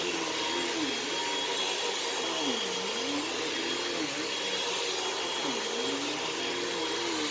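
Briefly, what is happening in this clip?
Hoover Elite Rewind Plus bagless upright vacuum running on carpet as it is pushed back and forth: a steady whine and rush of air.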